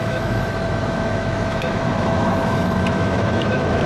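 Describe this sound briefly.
Steady machine hum with two constant tones, and a few short, light clicks spread through it as keys are pressed on an NCR cash machine's keypad to enter the PIN and the amount.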